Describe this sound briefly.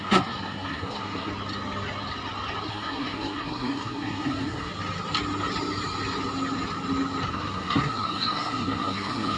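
Diesel engines of hydraulic excavators and dump trucks running steadily while ore is loaded, with a few sharp knocks.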